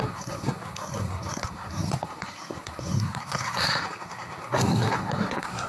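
Crickets chirping in short, evenly spaced high chirps about twice a second, over a scatter of sharp clicks and knocks and a few low rumbles.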